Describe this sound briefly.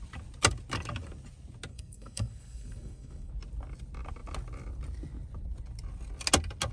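Carbon fiber instrument cluster cover clicking and tapping against the hard plastic dash trim as it is pressed and worked into place. Sharp clicks come scattered throughout.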